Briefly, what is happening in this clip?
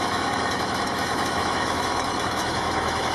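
Farm tractor engine idling steadily while hooked to a tractor-mounted post driver.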